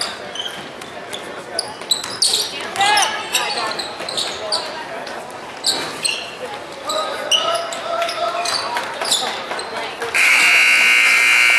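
Basketball bouncing on a hardwood gym floor amid sneaker squeaks and players' shouts, then the scoreboard buzzer sounds loudly and steadily for about two and a half seconds near the end.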